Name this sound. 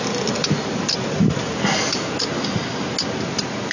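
clicks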